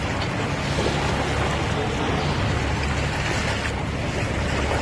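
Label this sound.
ocean waves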